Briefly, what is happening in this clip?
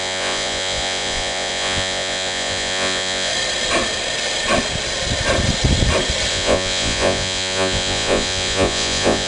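SECR P class 0-6-0 tank engine No.323 'Bluebell' starting a shunting move: a steady hiss of steam.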